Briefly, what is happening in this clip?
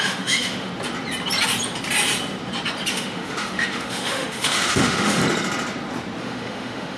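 Gymnastics bar squeaking and creaking over and over as a gymnast swings on it.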